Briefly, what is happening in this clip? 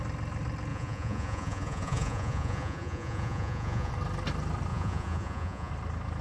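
Diesel tractor engines running steadily while a front-loader tractor works the loader, with a deep rumble that rises and falls a little.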